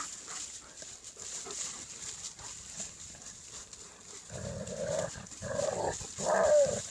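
Dog gnawing and clawing at a pine trunk's bark with faint scraping clicks, then dogs growling from a little past halfway, with a brief falling whine near the end.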